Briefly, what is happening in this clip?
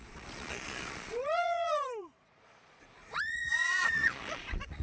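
Riders of a slingshot reverse-bungee ride screaming as they are shot into the air, with wind rushing over the microphone.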